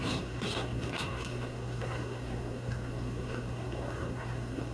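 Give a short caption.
Close-miked eating sounds.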